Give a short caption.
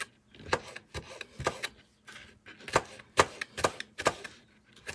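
Kitchen knife dicing green bell pepper on a plastic cutting board.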